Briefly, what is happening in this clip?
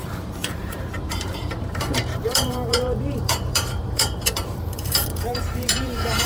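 Irregular light metallic clicks and taps as the fan blades of a Hawker 900XP engine are handled by a gloved hand during a bird-strike inspection, over a steady low hum.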